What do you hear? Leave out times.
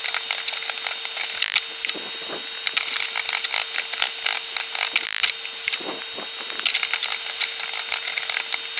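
Finely chopped onions softly crackling and sizzling in a nonstick frying pan as they cook down to a deep caramel brown, with a spatula now and then scraping and tapping sharply against the pan. A faint steady hum runs underneath.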